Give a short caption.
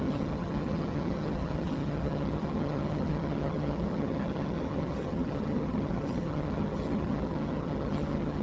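Hobby spray booth's exhaust fan running steadily: an even hum with a steady tone in it, and a few faint ticks.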